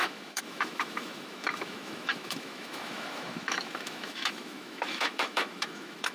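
Hammer striking wood in boat carpentry: the end of a quick, even run of blows, then scattered single knocks with a short group of four a little after four and a half seconds in.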